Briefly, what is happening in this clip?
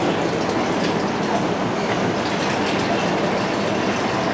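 Soft-serve ice cream machine running its cleaning cycle, with a steady mechanical running noise as rinse water is drawn off through the dispensing spouts into a jug.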